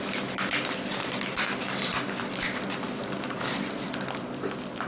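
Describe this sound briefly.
Padded paper mailer being torn open by hand: irregular paper rustling and crackling, with a few sharper ticks as the corner is ripped.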